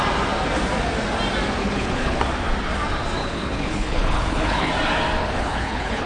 Nightlife in front of Cafè a Brasileira, 2am